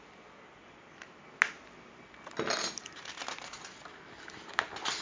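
Paper sheets on a clipboard being handled and turned over: a sharp click, then a rustle of paper, then a few more clicks and rustles.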